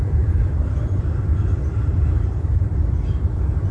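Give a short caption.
Steady low rumble of a car driving, heard from inside the cabin: tyre and engine noise.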